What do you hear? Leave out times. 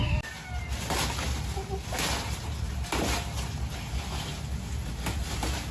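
Chickens clucking softly, with several sharp taps and a steady low rumble underneath.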